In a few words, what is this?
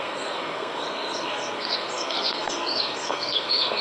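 bird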